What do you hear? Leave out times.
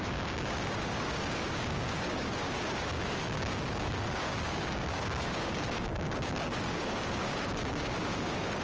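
Motorcycle on the move: loud, steady wind noise on the microphone, with the engine and road noise running underneath.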